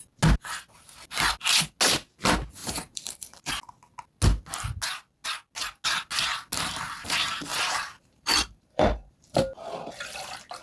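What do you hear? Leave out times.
Short scrapes, taps and knocks of food preparation on a wooden cutting board, with brief silences between them, as a raw leatherjacket fish is handled with gloved hands.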